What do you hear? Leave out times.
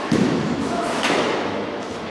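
Bats striking baseballs during batting practice in an indoor batting cage.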